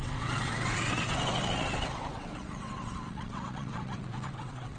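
Electric motor of a Traxxas Stampede RC truck whining as it drives, the pitch rising as it speeds up and then falling away about two seconds in, over a steady low hum.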